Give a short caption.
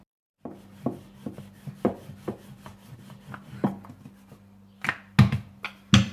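Rolling pin rolling out samosa dough on a board, with irregular knocks and light rubbing as the pin moves and strikes the board.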